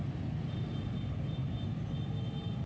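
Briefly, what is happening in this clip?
Road traffic, with motorbikes and cars, passes close by as INKA's prototype battery tram rolls along a roadside track; the sound is a loud, steady low rumble.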